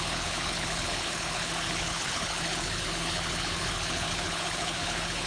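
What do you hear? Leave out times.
John Deere 5310's three-cylinder diesel engine running steadily under load as the tractor pulls an 11-tine cultivator through the soil with the implement lowered fully.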